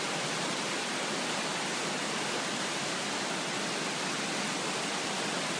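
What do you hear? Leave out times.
River in flood: fast brown floodwater rushing and churning through rapids, a steady, unbroken rush of water.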